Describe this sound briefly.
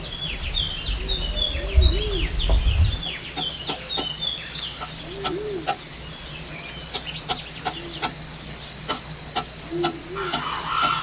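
Forest ambience.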